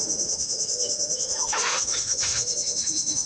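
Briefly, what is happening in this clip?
Steady, high-pitched chorus of insects.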